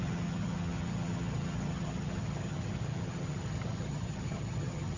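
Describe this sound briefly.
A steady low engine hum that slowly fades away, under a continuous high-pitched insect buzz.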